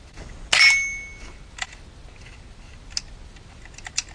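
A single shot from an AR-style rifle with a brief metallic ring, followed by a few sharp metallic clicks as the rifle is handled, with a quick run of three near the end.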